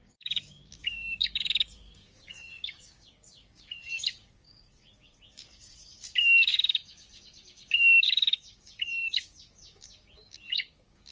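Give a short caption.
Prenjak, a small songbird, calling.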